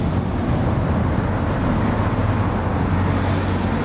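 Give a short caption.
Steady road traffic of cars, vans and an articulated lorry pulling an empty skeletal container trailer, its diesel engine a low hum under the tyre noise.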